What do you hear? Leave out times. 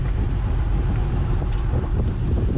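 Fishing boat running at sea: a steady engine drone mixed with wind buffeting the microphone and the rush of the wake.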